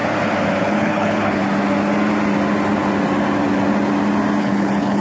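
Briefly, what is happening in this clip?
Case IH MX240 tractor's six-cylinder diesel engine running steadily under heavy load as it pulls a single-furrow plough deep through the soil.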